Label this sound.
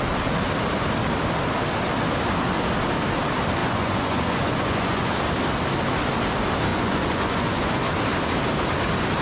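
river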